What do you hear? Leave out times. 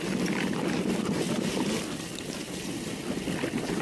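Mountain bike rolling down a dirt trail: tyre noise over the ground with the bike rattling and clicking over bumps.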